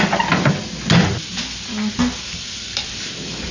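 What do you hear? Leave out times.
Kitchen food-prep handling noises: an irregular string of short clicks, taps and knocks as seasoning containers and a bottle are handled over the counter.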